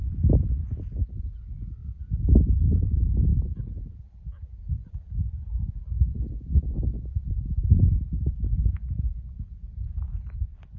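Wind buffeting a phone's microphone outdoors: an uneven low rumble that swells and fades, with a few faint clicks.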